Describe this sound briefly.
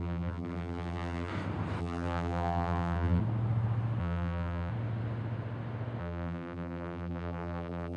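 Canadian Pacific diesel-electric freight locomotives running at low speed.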